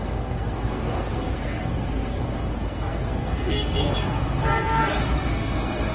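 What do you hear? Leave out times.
Ikarus 435 articulated bus's diesel engine running steadily, heard from inside the bus.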